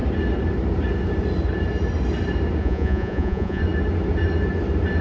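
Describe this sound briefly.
Diesel passenger locomotive running steadily.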